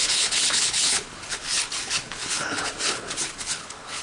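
Rag wiping over an oily cast-iron shaper casting: a run of quick rubbing strokes for about a second and a half, then lighter, fainter strokes.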